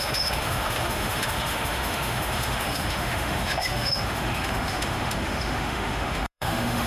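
Engines idling with a steady low rumble under a general outdoor hubbub. The sound drops out completely for a moment about six and a half seconds in, then a steady low engine hum follows.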